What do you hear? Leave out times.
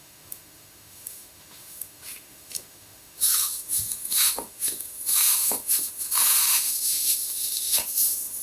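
A frozen sponge being squeezed and crushed by fingers, its ice crunching and crackling. A few faint clicks come first.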